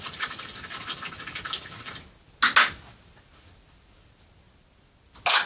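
Paintbrush bristles scrubbed briskly and scratchily against a surface for about two seconds. They are followed by two sharp knocks close together and, near the end, two short scraping strokes.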